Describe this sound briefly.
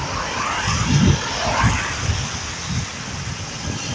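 Road noise from a vehicle driving on a wet highway.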